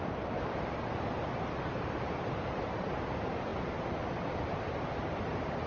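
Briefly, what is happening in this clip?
Rocky stream rushing over small cascades: a steady, even rush of white water.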